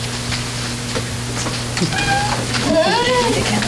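A high-pitched voice making two short wordless sounds: a brief held note about halfway through, then a longer one that rises and falls, over a steady low hum.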